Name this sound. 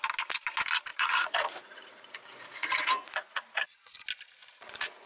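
metal tubes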